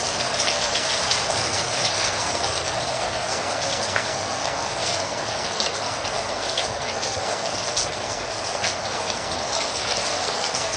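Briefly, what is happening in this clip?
Heavy rain falling steadily: a dense, even hiss of countless drops striking, with no lull or change.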